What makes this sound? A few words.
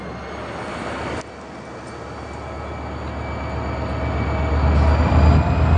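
freight train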